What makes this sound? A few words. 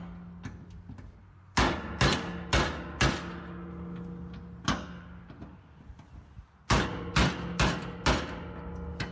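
hammer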